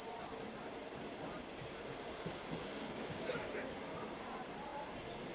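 Mumbai suburban local train rolling along a station platform, heard from inside the coach: a steady rumbling run of wheels on track. A constant high-pitched whine sits over it.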